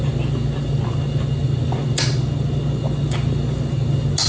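Three short wet mouth clicks from sucking sauce off the fingers while eating crab legs, about a second apart, the loudest near the end, over a steady low hum.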